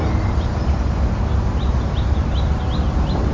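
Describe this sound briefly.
Hydraulic excavator's diesel engine running with a steady low rumble while it digs.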